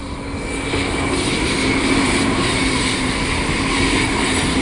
淡水區竿蓁里, New Taipei City - soundwalk
Walking along the track beside the MRT, Take a walk, Bicycle voice, MRT trains
Please turn up the volume a little. Binaural recordings, Sony PCM D100+ Soundman OKM II
New Taipei City, Taiwan, 5 April 2014